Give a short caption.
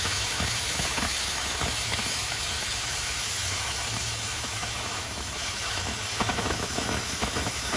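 Oxy-acetylene cutting torch hissing steadily as its oxygen jet burns through steel plate.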